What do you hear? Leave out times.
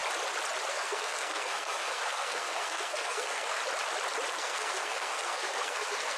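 Shallow babbling brook running over a stony, pebbly bed: a steady, even rush of water.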